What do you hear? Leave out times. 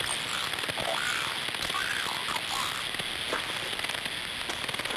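Television static: a dense crackle of clicks over a steady hiss, gradually getting quieter.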